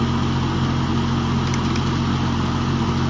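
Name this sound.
rifle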